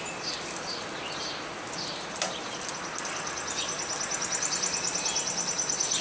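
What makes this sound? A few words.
tongs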